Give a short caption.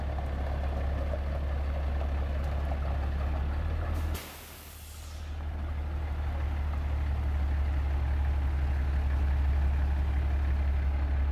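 Chevy C7500 water truck's Caterpillar C7 diesel running steadily at low speed under the hiss of water spraying from its rear spray bar.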